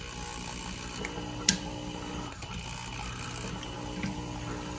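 Electric drill turning slowly, driving the Mopar flathead six's oil pump through the distributor drive to pressurise the oil system, which is holding about 40 psi. A faint, steady mechanical running with one sharp click just under two seconds in.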